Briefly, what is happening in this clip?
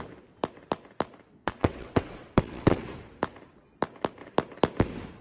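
Multi-shot consumer firework cake, taken for a 100-shot, firing its finale.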